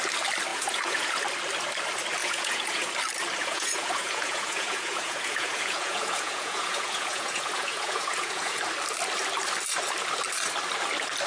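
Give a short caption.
Shallow stream trickling over stones, with a steel cleaver scraping and knocking against oyster shells held in the water, which gives scattered sharp scrapes and clicks.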